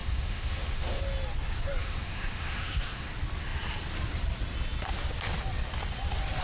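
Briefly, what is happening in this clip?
Rural ambience.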